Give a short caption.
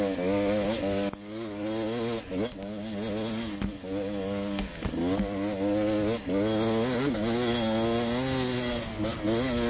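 Enduro motorcycle engine being ridden hard.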